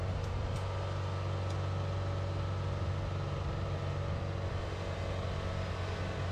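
Kubota combine harvester's diesel engine running with a steady low hum as the machine eases its header onto steel bridge ramps.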